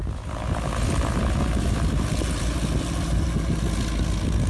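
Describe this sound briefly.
Light piston airplane's engine and propeller running as it taxis past.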